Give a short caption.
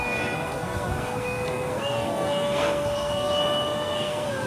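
Electric ducted-fan motor of an RC F-18 Hornet jet whining in flight.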